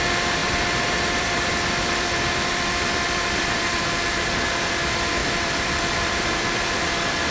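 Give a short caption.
Electric motor and propeller of an FPV Raptor model plane in flight, heard from the onboard camera: a steady whine under a rush of air noise.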